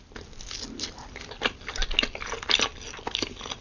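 Close-miked chewing of a piece of raw salmon nigiri: soft mouth sounds with many small irregular clicks and smacks. It cuts off abruptly just before the end.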